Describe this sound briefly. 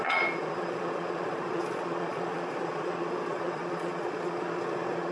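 Ceramic mug set down on a granite countertop.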